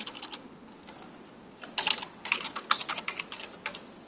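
Computer keyboard typing: a short run of quick keystrokes, a pause of about a second and a half, then a longer burst of keystrokes about halfway through.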